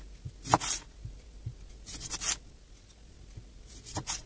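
Kitchen knife slicing a cucumber lengthwise into thin strips on a plastic cutting board: a few faint cuts and taps of the blade on the board, with several close together about two seconds in.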